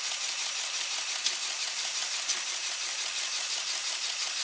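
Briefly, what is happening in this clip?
Small LEGO Technic electric motor (Power Functions M motor) and its plastic gear train whirring steadily as the motorized crane runs.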